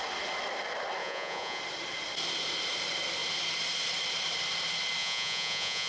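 McDonnell Douglas F-15E Strike Eagle's two jet engines running at low taxi power: a steady high whine of several tones over a loud broad rush.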